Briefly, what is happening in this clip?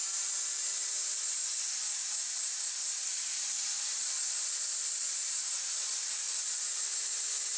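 Angle grinder with a 240-grit sanding disc on a backing pad, sanding the live edge of an ash slab. It gives a loud, steady high whine with small dips in pitch as the disc is pressed onto the wood.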